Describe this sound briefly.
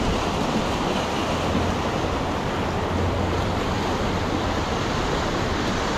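Steady rushing of a river: an even wash of water noise with no breaks.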